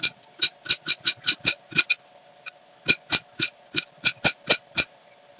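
Small kitchen knife slicing unripe plantain into thin rounds on a ceramic plate, each cut ending in a sharp click as the blade meets the plate. About three to four clicks a second, with a pause of about a second in the middle.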